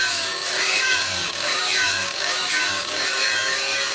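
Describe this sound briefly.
Angle grinder with an abrasive disc grinding a forged steel machete blade: a steady hiss of the disc on the steel, with the motor's whine wavering up and down as the disc bites and eases off the blade.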